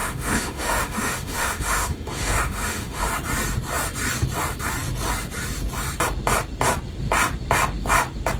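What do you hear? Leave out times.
Pencil scratching on paper in quick, repeated shading strokes.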